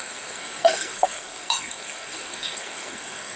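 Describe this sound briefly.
Scattered light clinks and knocks of metal camp cookware being handled, a stovetop moka pot among it.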